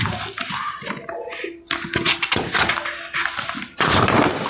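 Paper handling: faint light rustles and small taps, then a sudden louder rustle about four seconds in as a sheet of the exam paper is turned over.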